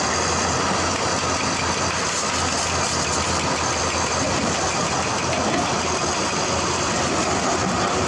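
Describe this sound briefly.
Diesel engines of hydraulic excavators working in rock, the nearest a Caterpillar 320D2, running steadily under load.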